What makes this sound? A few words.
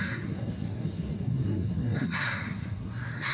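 crow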